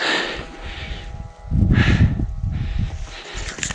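A hiker breathing hard after climbing to a high mountain pass: a few heavy breaths, with a low rumble of wind on the microphone through the middle.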